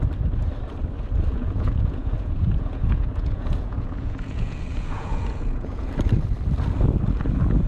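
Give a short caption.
Mountain bike descending rocky singletrack: wind buffeting the handlebar-mounted camera's microphone in a steady low rumble, with frequent short rattles and knocks from the tyres and bike jolting over rocks.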